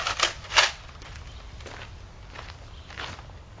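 Footsteps crunching on gravel, loudest as a few quick steps in the first second, then fainter.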